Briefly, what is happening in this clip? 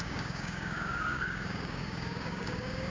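Go-kart's small engine running continuously at racing speed, heard close up from on board the kart.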